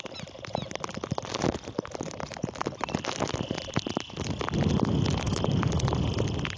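A chorus of frogs trilling steadily, plainer from about halfway through, with rain drops tapping on the phone and a low rumble on the microphone in the second half.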